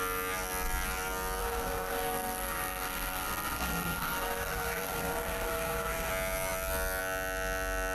Rasimpaşa, Recaizade Sk., Kadıköy/İstanbul, Turkey - hairdressing
hairdressing.
2 x dpa 6060.